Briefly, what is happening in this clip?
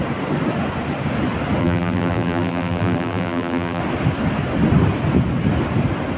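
Waterfall pouring heavily onto rocks close by, a loud, steady rush of water, with wind and spray buffeting the microphone.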